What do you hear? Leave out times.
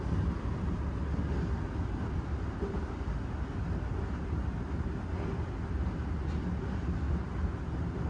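Osaka Metro 30000 series subway train running underground, a steady low rumble of wheels on rail that grows gradually louder, with a few faint clicks.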